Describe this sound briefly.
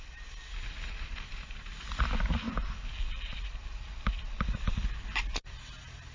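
Wind buffeting the microphone and wake water rushing alongside a boat under way, over a low engine rumble.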